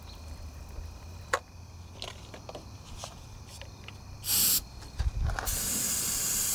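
Hand trigger spray bottle squirting a priming spray into an airplane engine to help it start: one short hiss about four seconds in, then a longer steady hiss that cuts off suddenly near the end.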